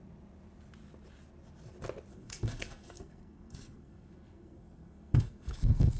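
Hands handling a large plastic jug of cleaner and a shrink-wrapped stack of sponges in a plastic tub: light clicks and rustles, then a few loud thumps about five seconds in.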